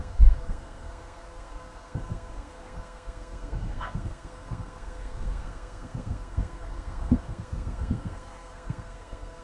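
A quiet room with a steady faint electrical hum and irregular soft, low thumps and rustles as people shift about on the floor.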